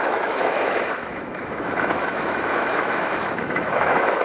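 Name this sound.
skis on snow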